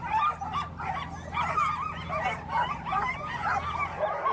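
A team of harnessed sled dogs yipping, barking and whining together in a dense, overlapping chorus, excited and eager to run.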